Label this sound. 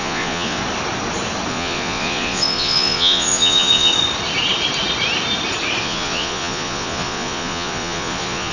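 bird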